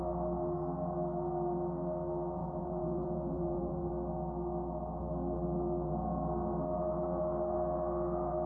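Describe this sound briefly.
Large Chinese chau-style gong played with two felt mallets in a continuous soft roll. It gives a sustained wash of many overlapping tones that swells gently and never dies away, with no single strike standing out.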